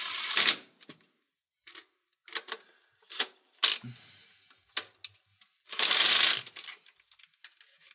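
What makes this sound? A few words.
impact driver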